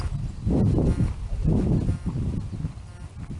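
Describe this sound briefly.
Wind buffeting a rocket-mounted camera's microphone in uneven gusts.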